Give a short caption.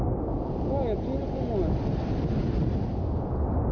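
Ocean surf breaking and washing over rocks, a steady rush of noise, with wind buffeting the microphone.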